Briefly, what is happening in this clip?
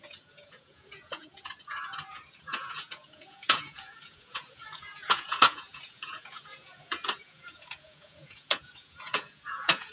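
Scattered clicks, taps and knocks of plastic and metal as an old cassette radio's opened plastic cabinet and circuit board are handled and worked with a screwdriver.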